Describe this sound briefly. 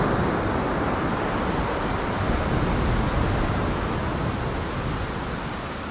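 Waves breaking on a beach with wind.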